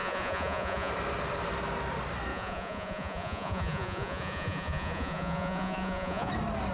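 Mack LR garbage truck engine and hydraulics, a pitched whine over a low rumble that dips about three and a half seconds in and then climbs and holds as the engine revs to work the McNeilus Curotto Can arm lifting a cart overhead. A short sharp knock near the end.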